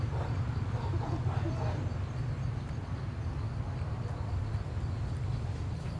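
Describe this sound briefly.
Outdoor forest ambience.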